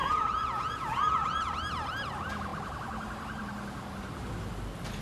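Police siren in a fast yelp, with quick up-and-down pitch sweeps over a steadier held tone, fading gradually over the last few seconds. A single sharp click comes near the end.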